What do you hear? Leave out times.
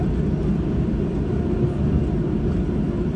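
Airliner cabin noise while taxiing after landing: the jet engines run at low thrust as a steady low rumble with a constant hum, which grows a little stronger in the later part.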